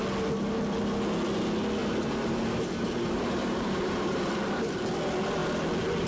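Motorrodillo, a motorcycle-powered rail cart on ball-bearing wheels, running along railway track: the motorcycle engine and the bearing wheels rolling on the steel rails make one steady drone.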